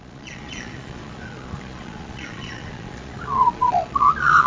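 Birds calling: faint high chirps in the first three seconds, then a louder run of short call notes from about three and a half seconds in.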